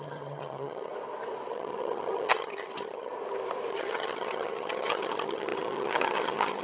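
Hands rummaging through a handbag: continuous rustling with scattered sharp clicks, over a steady hum.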